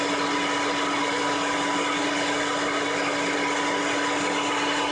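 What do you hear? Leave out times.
Countertop blender running at speed on raw cashews and water being made into cashew cream.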